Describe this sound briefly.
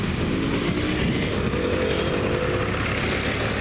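Busy road traffic passing close by: a tractor pulling a water tanker, motorcycles and scooters, their engines running over a steady traffic hum.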